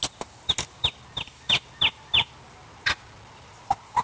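Domestic hens clucking faintly: a run of about six short, high calls falling in pitch, then a few lower clucks near the end.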